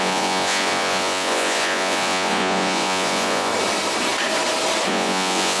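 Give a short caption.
Sandpaper die cutting machines running in a workshop.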